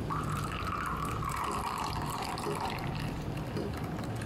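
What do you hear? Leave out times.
Steamed milk poured from a stainless steel frothing pitcher into a ceramic cup of espresso, a spoon holding back the foam.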